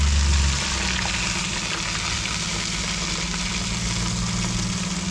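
Whiting fillets in a crushed-potato-chip coating sizzling in a deep fryer's hot oil, which may be a little too hot. The sizzle starts suddenly just after the start and then runs steady, with a low steady hum beneath it.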